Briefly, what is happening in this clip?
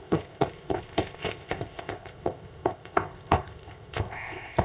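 A utensil knocking and clicking against a mixing bowl as pancake batter is stirred.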